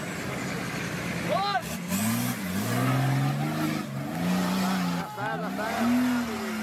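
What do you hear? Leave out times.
Off-road 4x4's engine revving hard under load as it climbs a steep dirt bank, its pitch rising and falling several times.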